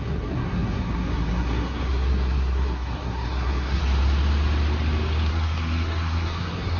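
Diesel engine of a garbage truck running at a distance, a low steady rumble that grows louder about two seconds in and eases near the end.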